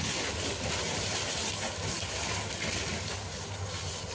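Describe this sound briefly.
Paper being folded by hand: soft, irregular rustling with a few light taps and two short swishes.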